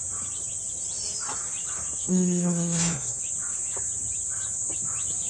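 Steady high-pitched chorus of crickets, with a person's short hummed 'mmm' about two seconds in.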